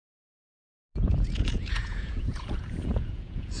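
About a second of silence, then wind rumbling on the microphone over the wash of water around a small fishing boat on a river.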